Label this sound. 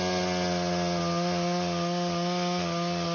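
chainsaw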